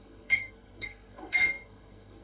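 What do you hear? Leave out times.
Metal spoon stirring liquid in a drinking glass, clinking against the glass with short, bright ringing taps.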